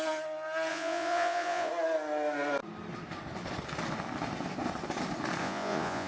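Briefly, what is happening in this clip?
Hill-climb race cars driven hard one after another, engines revving high, dropping in pitch at each gear change and climbing again.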